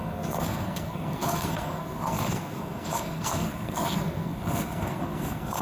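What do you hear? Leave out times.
Hand rubbing flour and melted dalda together in a steel bowl: faint soft rustling and scraping at irregular intervals.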